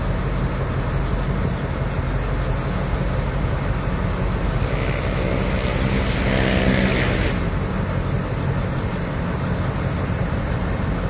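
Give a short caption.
Diesel-electric locomotive engine of a Thai Alsthom (ALS) locomotive idling steadily at the head of a standing train.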